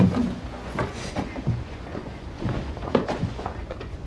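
A few soft footsteps and light knocks in a small room, irregularly spaced, over a faint background hum.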